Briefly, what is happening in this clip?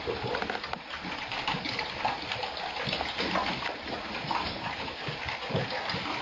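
A crowd of dogs eating at once from metal food bowls: a continuous, irregular mix of chewing, slurping and bowls clattering.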